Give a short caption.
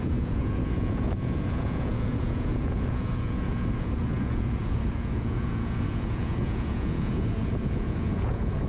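A motor vehicle's engine running steadily on the move, with road and wind noise on the microphone.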